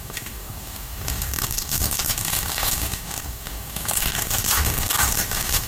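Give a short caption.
A foil trading-card pack wrapper (2017 Rookies & Stars football) being crinkled and torn open by hand.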